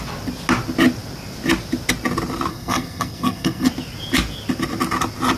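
Scratch awl tracing and tapping around the openings of a plastic outlet-plate template: a string of irregular light clicks with faint scraping.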